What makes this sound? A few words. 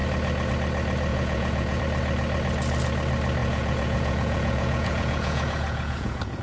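car engine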